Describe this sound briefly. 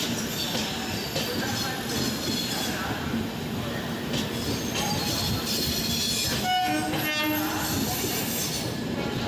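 Indian Railways LHB passenger coaches rolling slowly past along the platform, with a steady rumble of wheels on rail, some clatter over rail joints, and wheels squealing on and off.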